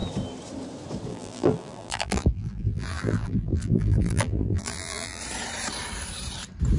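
Utility knife slicing through packing tape and cardboard on a large shipping box: a rough, uneven scraping and tearing from about two and a half seconds on, after a few sharp clicks.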